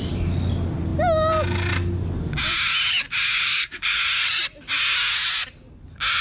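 A short whistled call rises and falls, then an umbrella cockatoo screeches five times in quick succession, each harsh screech under a second long.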